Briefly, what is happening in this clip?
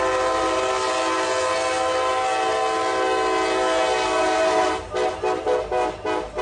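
A diesel freight locomotive's air horn sounds a chord of several notes in the grade-crossing pattern of two long blasts, one short and one long, with the engine rumbling between blasts. The last blast turns choppy as the locomotive passes close by.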